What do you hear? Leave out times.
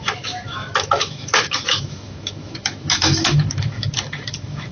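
Hand screwdriver driving a screw into a wooden cot frame: a run of irregular clicks and ticks as the screw is turned.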